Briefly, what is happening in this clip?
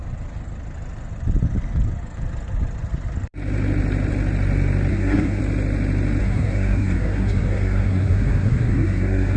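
Diesel engines running through several abrupt cuts. First a JCB 3DX backhoe loader moves over a field.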